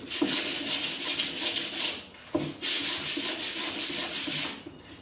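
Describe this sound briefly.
Hand scuff-sanding of epoxy-coated, painted wooden framing pieces with sandpaper.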